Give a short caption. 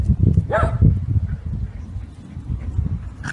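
A dog barking a few times, spread through the clip, over a low rumble.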